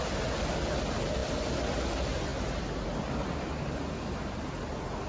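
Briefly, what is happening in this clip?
Automatic rollover car wash at work on a car: a steady, loud rush of water spray and spinning wash brushes.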